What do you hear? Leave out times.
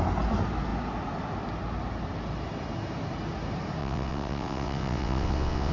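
Road traffic: cars passing steadily along the street.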